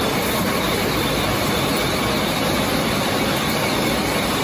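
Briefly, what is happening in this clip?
Automatic glue-lamination napkin tissue production line running: a steady mechanical hum and clatter from its drives and conveyors.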